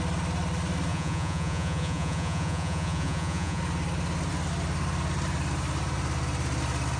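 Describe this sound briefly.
Engine of a Cormidi C85 tracked self-loading concrete mixer running steadily at a constant speed.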